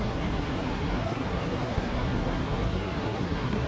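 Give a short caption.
Waterfall cascading over rock ledges: a loud, steady rush of falling water. Its tone changes abruptly several times.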